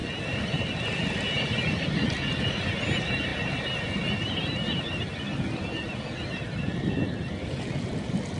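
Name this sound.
bird flock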